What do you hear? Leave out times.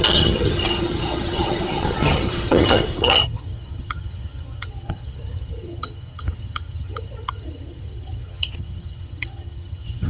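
Dishes and metal utensils clinking and clattering at a kitchen sink over a steady background hum, with a few louder clatters.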